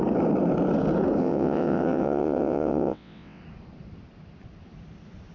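Skateboard wheels rolling over rough asphalt, a steady rolling noise for about three seconds that cuts off suddenly, leaving only a faint background hiss.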